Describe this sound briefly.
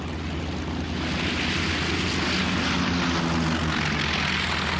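Propeller fighter planes taking off, their piston engines droning steadily.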